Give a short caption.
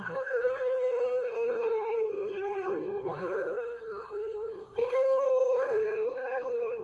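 Basset hound howling: a long run of drawn-out howls, each starting high and sliding down to a held note. Lower human voices join in underneath.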